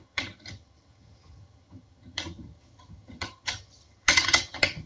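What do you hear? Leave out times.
Irregular small clicks, taps and rattles of an Allen key and metal parts being handled as bolts are tightened on a chainsaw attachment's cover plate.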